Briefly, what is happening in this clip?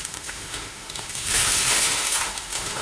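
Plastic bag crinkling in two bursts as a bag of bead packets is lifted out of a cardboard box.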